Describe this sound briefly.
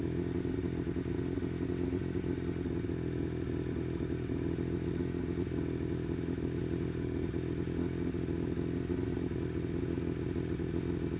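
Suzuki Bandit's inline-four engine idling steadily through an aftermarket Devil exhaust silencer.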